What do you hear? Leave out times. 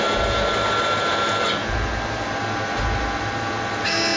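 6090 CNC router's stepper motors driving the freshly rebuilt X axis on a test run, moving the spindle carriage in about five separate moves.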